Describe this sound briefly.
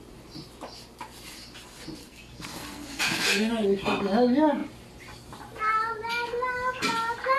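Metal tools and parts of a stationary exercise bike clinking and knocking as they are picked up and fitted, a scattered series of short clatters.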